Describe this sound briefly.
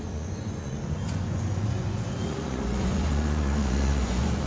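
Optare Solo SR bus heard from inside the saloon, its engine pulling with a steady hoover-like whine over a low drone.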